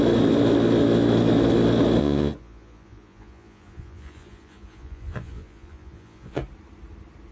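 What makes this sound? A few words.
food chopper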